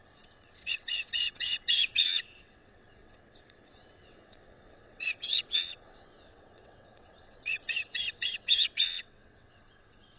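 Osprey calling: three runs of short, sharp whistled chirps, about six notes, then three, then six, growing louder within each run.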